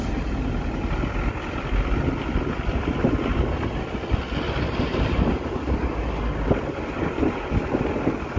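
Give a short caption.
Steady engine and road rumble of a moving vehicle.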